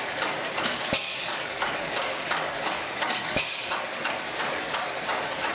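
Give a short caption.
Hit-and-miss stationary engine running.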